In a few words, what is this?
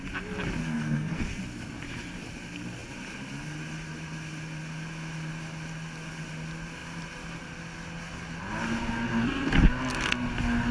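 jet ski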